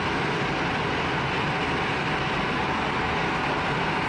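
Airbus A321 jet engines running at takeoff thrust as the airliner climbs away, a loud, steady, even noise.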